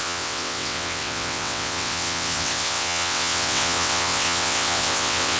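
Heavy rain pouring down in a steady, dense hiss, getting a little louder toward the end.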